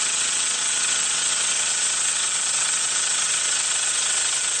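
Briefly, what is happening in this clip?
Mamod SP6 single-cylinder toy steam engine running flat out, a steady, fast mechanical chatter from its piston and flywheel that sounds quite manic.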